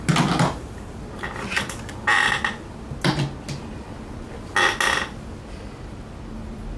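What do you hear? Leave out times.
Clinking and rattling of painting gear: a paintbrush knocking against a hard paint container, in about five short bursts, the loudest ones ringing briefly.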